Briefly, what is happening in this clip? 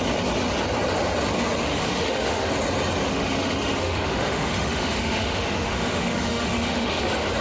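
A coupled EN57 and EN71 electric multiple unit train running past at speed.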